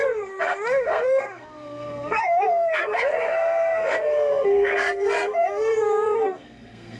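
A pack of husky-type dogs howling together, several howls overlapping and gliding up and down in pitch with yips mixed in. The chorus stops abruptly near the end.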